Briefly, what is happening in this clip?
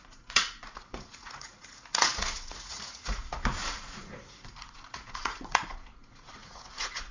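Plastic wrappers of Upper Deck Series 1 hockey card packs crinkling and tearing as packs are ripped open and the cards handled.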